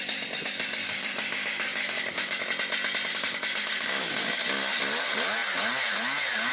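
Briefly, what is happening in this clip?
Two-stroke Stihl chainsaw with a very long bar running at full throttle as it cuts through a huge log, its engine pitch sagging and recovering as the load changes.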